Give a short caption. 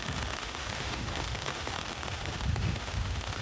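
Steady rain falling, an even hiss of drops, with a deeper low sound swelling up a few times.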